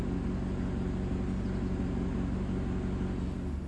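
Maserati Quattroporte 4.2 V8 idling steadily, with no revving. The owner says the engine is still not running right, which puts its emissions out.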